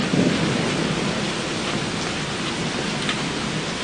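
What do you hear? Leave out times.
Steady rain falling on leaves and standing water.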